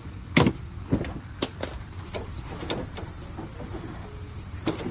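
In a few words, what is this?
hand tools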